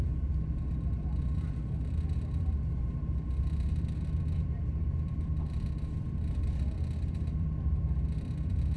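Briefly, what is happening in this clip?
Engine drone of a passenger ferry underway, heard inside its cabin: a steady low rumble with a constant thin whine above it.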